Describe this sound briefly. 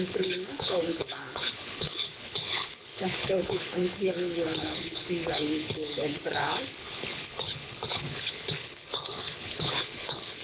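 Minced garlic sizzling steadily in hot oil in a wok, while a metal spatula scrapes and taps against the wok as it stirs.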